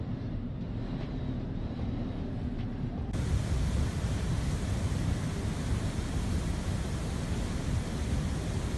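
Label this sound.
floodwater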